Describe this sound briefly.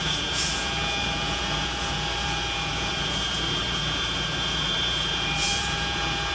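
Concrete mixer truck's diesel engine running steadily with a rhythmic low throb, a steady high-pitched whine over it.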